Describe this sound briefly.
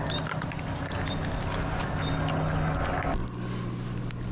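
Irregular crunching and crackling with sharp clicks, ending with a small pill being crushed against concrete.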